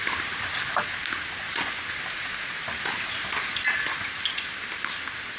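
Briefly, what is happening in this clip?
A tennis rally on a hard court: sharp pops of the ball struck by rackets and bouncing, coming at uneven intervals.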